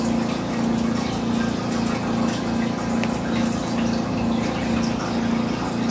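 A low steady hum that swells and fades a little less than twice a second, over a faint even hiss.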